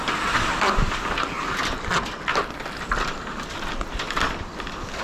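Footsteps on the wooden plank walkway of a wire-mesh suspension bridge: irregular knocks about two a second, a couple of them louder.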